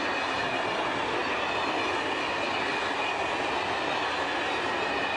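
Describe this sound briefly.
SNCF passenger trains of Téoz coaches passing close at speed: loud, steady rolling noise of wheels on rail.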